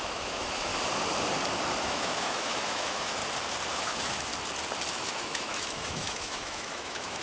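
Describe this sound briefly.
Steady rush of surf washing up a sandy beach.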